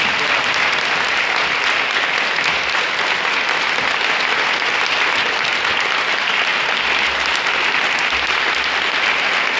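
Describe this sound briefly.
A large audience applauding: many hands clapping. It starts abruptly and holds at a steady level throughout.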